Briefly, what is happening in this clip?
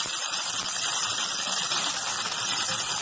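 Tomato purée sizzling steadily in hot oil in a frying pan, stirred with a wooden spatula.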